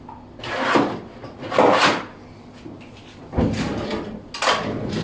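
A kitchen cabinet drawer being slid open and pushed shut, heard as four or five short sliding and knocking noises, the loudest about one and a half seconds in.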